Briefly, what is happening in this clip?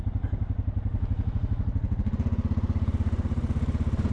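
A motor vehicle's engine running steadily.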